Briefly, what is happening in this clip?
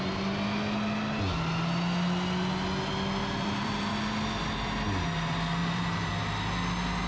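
2015 Audi S3's turbocharged 2.0-litre four-cylinder pulling hard through the gears from a standing start on an all-wheel-drive chassis dyno.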